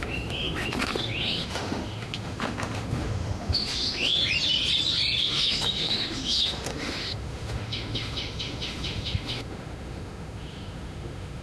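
Small birds chattering and chirping, a dense burst of high calls about four seconds in, followed by a quick even run of about eight short notes, roughly four a second; a few sharp clicks and taps come before.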